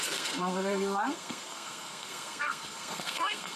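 A few footsteps crunching in dry leaf litter, then a held wordless voice sound that rises in pitch at its end, followed near the end by two short higher-pitched vocal sounds.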